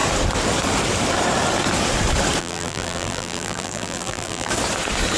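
Steady hiss of rain and wind on a stormy day, with a few faint light ticks.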